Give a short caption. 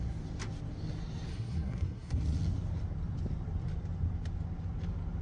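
Vehicle engine running at low speed, heard from inside the cab as it rolls slowly through a parking lot.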